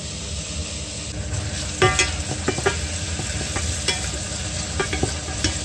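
Chopped onion and garlic frying in olive oil in a stainless steel saucepan, with a steady sizzle. From about two seconds in, a spoon stirs them, knocking and scraping against the pan in a handful of sharp, briefly ringing clacks.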